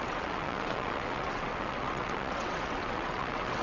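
Steady rush of river current flowing around a wading angler's legs.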